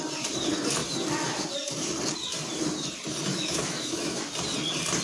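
Milk squirting from a cow's teats into a steel bucket of frothy milk during hand milking, a steady rhythm of swishing squirts as the hands squeeze in turn.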